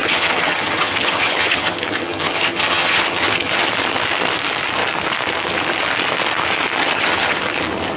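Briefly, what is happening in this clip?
Bicycle tyres rolling over a gravel path.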